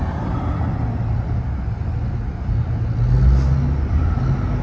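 Diesel engines of heavy earthmoving machinery, an excavator and a dump truck, running steadily in the mud; the engine hum grows louder and heavier about three seconds in.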